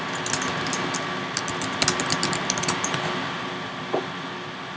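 Typing on a computer keyboard: a quick, faint run of key clicks for about three seconds, then one softer click about a second later.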